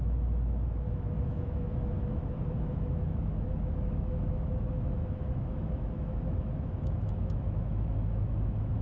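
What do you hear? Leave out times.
Heavy truck driving at steady speed, heard from the cab.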